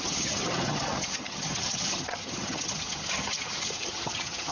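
African elephants feeding close by: leaves rustling and twigs crackling as their trunks pull down and strip branches, with one sharp snap a little over two seconds in.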